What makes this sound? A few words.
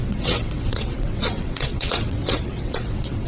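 slime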